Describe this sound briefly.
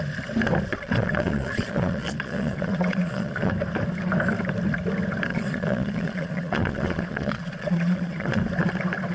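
Water rushing and splashing past the hull of an RS Aero sailing dinghy moving fast in a fresh breeze, mixed with wind on the deck-mounted camera's microphone: a steady, surging rush with no distinct knocks.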